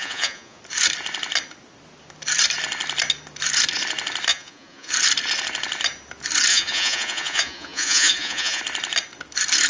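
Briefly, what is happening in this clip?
Western Electric rotary dial being dialed: the finger wheel is pulled round and released again and again, each release spinning back with a rapid run of clicks as it pulses out a digit.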